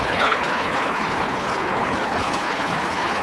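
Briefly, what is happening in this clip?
Steady outdoor noise with an engine passing by.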